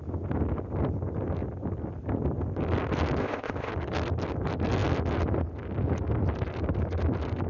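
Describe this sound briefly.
Wind buffeting the microphone on the open deck of a moving car ferry, in gusts that rise and fall unevenly, over a steady low rumble from the ship.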